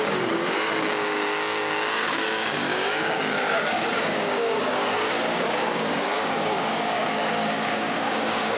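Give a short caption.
Holden VC Commodore doing a burnout: its engine is held at high revs, rising and falling in pitch as the throttle is worked, with a steady high-pitched tyre squeal over it.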